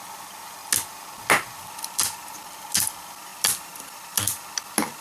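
Homemade spot welder firing repeatedly as its electrodes weld connecting strips onto the tops of 18650 lithium-ion cells. Each weld is a single sharp crack, about nine in all, coming at uneven intervals of half a second to a second.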